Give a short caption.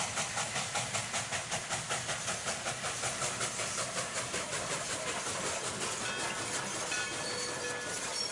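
Steam locomotive running.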